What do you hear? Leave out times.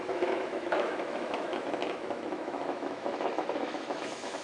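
Steam hissing from a wooden steam box used for bending wood.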